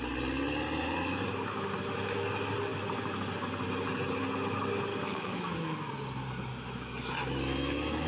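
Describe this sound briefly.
Caterpillar D6R XL crawler bulldozer's diesel engine running under load.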